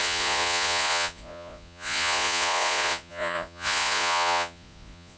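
Air blown in puffs through a straw onto wet acrylic paint, pushing the paint outward to open a bloom: three long blows of about a second each and one short one, with pauses between.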